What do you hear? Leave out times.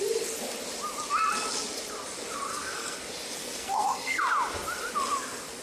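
People whistling: several short whistles that slide up and down in pitch.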